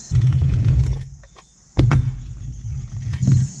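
Stunt scooter wheels rolling and rumbling on a ramp surface. The sound stops for about half a second while the scooter is in the air for a trick, then lands with a sharp clack about two seconds in and rolls on.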